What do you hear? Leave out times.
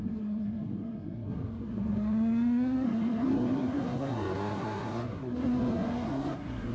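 Race car engines heard onboard, revs climbing and falling through upshifts, braking and downshifts. It starts with a BMW E30 M3 touring car's four-cylinder inside its cabin.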